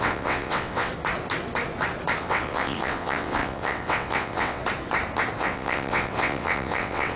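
Hands clapping in a steady, quick rhythm of about four claps a second.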